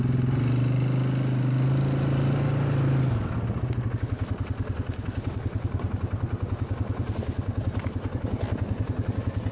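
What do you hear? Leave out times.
Polaris 570 ATV's single-cylinder engine running with a steady pulsing beat.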